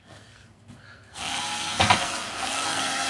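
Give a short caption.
Skil 360 Quick Select 4-volt cordless screwdriver driving a screw.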